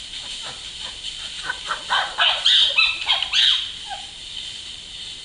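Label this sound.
chimpanzee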